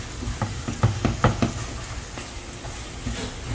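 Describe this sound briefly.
Ground pork and chopped vegetables sautéing in oil in a pan, sizzling steadily.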